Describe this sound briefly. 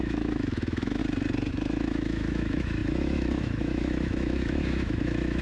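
Yamaha Banshee 350 ATV's two-stroke twin engine running steadily and loudly while riding a trail, with rattles and clatter from the machine.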